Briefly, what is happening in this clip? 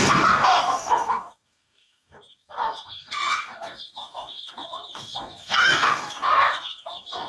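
Backyard chickens clucking.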